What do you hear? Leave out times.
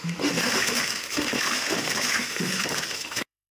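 Small fish and water poured from a metal bucket into a plastic basin of water.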